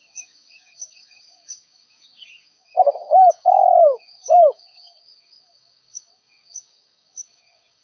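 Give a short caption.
Spotted dove (tekukur) cooing.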